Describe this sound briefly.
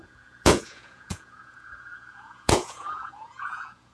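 Fireworks exploding.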